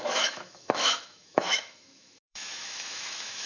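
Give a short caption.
Chopped onion scraped off a plastic cutting board into a non-stick frying pan, a few short scrapes and knocks.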